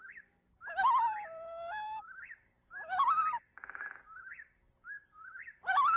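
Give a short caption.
Bird calls.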